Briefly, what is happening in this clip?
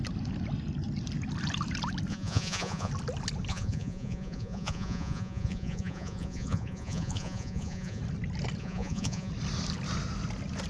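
Sea water washing and trickling among harbour rocks.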